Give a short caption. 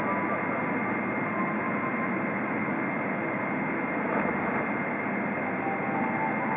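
Cabin sound of a Boeing 777-300 taxiing: the jet engines running at idle thrust under a steady rush of air noise, with a thin steady high whine.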